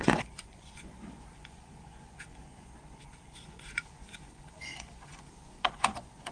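Scattered clicks and taps of a PCIe Wi-Fi card being handled and fitted into a desktop PC's expansion slot, its metal bracket knocking against the case, with a cluster of sharper clicks about five and a half seconds in.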